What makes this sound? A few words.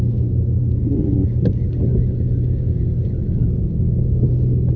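trolling motor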